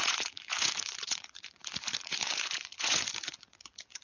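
Clear plastic packaging bag crinkling in several bursts as hands squeeze a soft squishy toy sealed inside it, dying away near the end.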